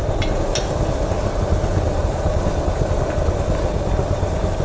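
Sugar syrup bubbling in an enamel pot on a gas hob, under a steady hum. A plastic spoon taps lightly against the pot twice within the first second.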